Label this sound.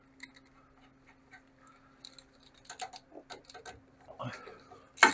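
ratchet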